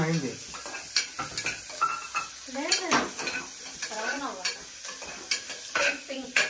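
A metal spoon stirring onions frying in oil in an aluminium pressure cooker: repeated scrapes and clinks of the spoon against the pot over a steady sizzle.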